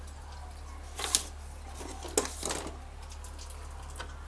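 A few sharp clicks and knocks, four in all, over a steady low hum.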